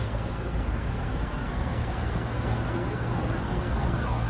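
Road traffic noise with a steady low engine rumble. Near the end an emergency-vehicle siren starts up, its pitch rising and falling quickly, about three times a second.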